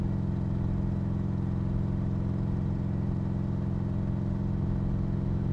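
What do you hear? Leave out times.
Harley-Davidson Forty-Eight's air-cooled 1200 cc V-twin running steadily.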